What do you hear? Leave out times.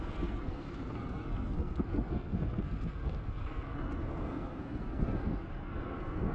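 Wind rushing over the microphone of a moving bicycle, with steady tyre and road noise from riding along a paved road.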